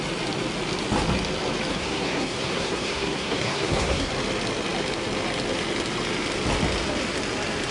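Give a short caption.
Roll-forming mill running: a steady hiss and whirr of machinery.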